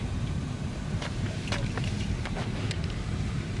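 Steady low rumble of a car heard from inside the cabin, with a few light clicks in the middle.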